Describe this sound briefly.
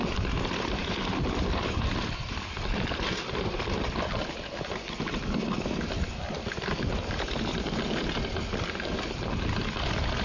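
Mountain bike descending a rough dirt trail at speed: a steady rumble of tyres over dirt, roots and rocks, with constant rattling and knocks from the bike.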